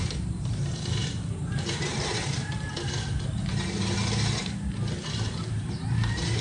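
Manual reel push mower cutting grass: its spinning blades whir and clatter in a run of push strokes, with short breaks between them.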